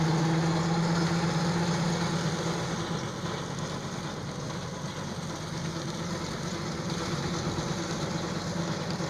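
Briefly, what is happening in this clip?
John Deere 720 tractor's diesel engine running steadily under load as it pulls a Happy Seeder no-till drill through crop stubble.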